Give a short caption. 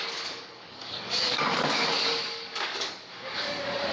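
Mechanical flywheel punch press punching hole patterns in sheet metal.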